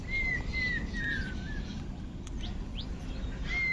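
A bird calling: a run of about five short notes at one pitch, each dipping slightly, then two brief high chirps and one more note near the end.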